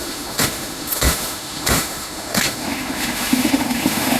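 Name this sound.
knocking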